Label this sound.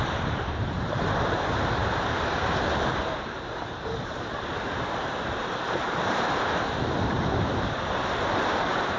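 ocean waves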